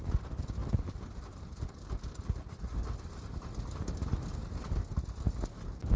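Rain falling, heard as many irregular drops knocking on a surface over a low wash. A cluster of louder low thuds comes near the end.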